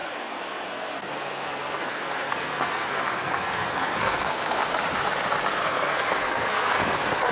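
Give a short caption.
Car driving on a gravel road, heard through an open window.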